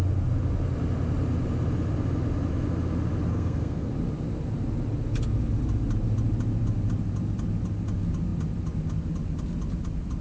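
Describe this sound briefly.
Duramax 6.6 L V8 turbodiesel pickup driving.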